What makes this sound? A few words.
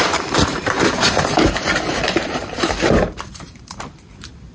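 foil wrapper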